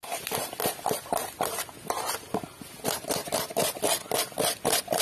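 Knife chopping shallots on a steel plate: a run of sharp taps, about three or four a second, starting just after a brief silence.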